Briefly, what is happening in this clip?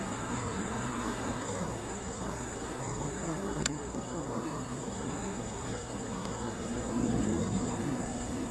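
Freight train of empty ethanol tank cars rolling along the rails.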